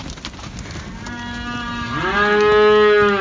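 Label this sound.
cattle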